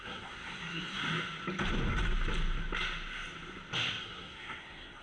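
Ice hockey play close to the goal: skates hissing on the ice and sticks and puck clacking, with a sharp crack about four seconds in.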